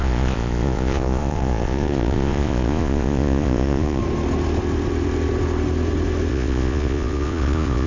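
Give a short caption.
Go-kart engine running hard through a race lap, its pitch rising and falling as the driver accelerates and brakes for the corners, over a steady low engine drone.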